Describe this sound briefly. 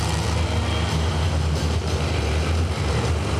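Over Bored monster truck's engine running steadily at low revs, a deep, even rumble with no revving, as the truck rolls slowly.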